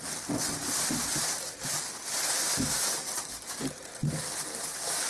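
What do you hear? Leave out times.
Thin plastic food bag rustling and crinkling as small cucumbers are put into it by hand, with a few soft knocks as they drop in.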